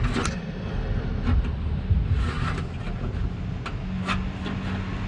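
Low steady rumble of a running vehicle engine, with a steady hum joining about three and a half seconds in. A few light clicks of plastic air-shock tubing being handled.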